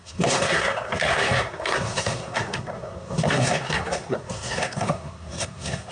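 Plastic balls rattling and rolling around the tiers of a plastic cat track tower toy as a cat's paw bats at them, in several bursts of rapid clattering.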